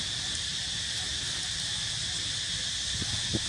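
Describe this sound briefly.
A steady, high-pitched chorus of insects, with three sharp clicks spread through it.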